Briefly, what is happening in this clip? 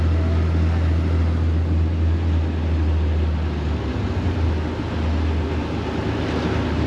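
Side-by-side UTV heard from its seat while driving along a dirt trail: a steady low engine drone with road and wind noise.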